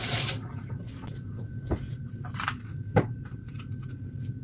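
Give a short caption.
Kitchen tap running into a stainless steel sink as a bell pepper is rinsed under it by hand.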